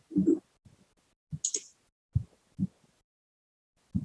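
A computer mouse clicking faintly, one sharp press-and-release about one and a half seconds in, with a few soft low thumps around it.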